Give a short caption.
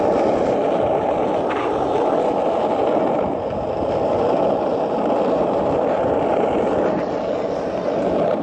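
Skateboard wheels rolling fast over rough street asphalt.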